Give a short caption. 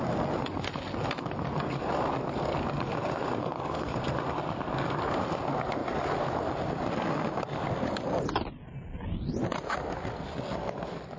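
Skateboard rolling on rough concrete: a steady gritty rumble of the wheels with occasional sharp clicks.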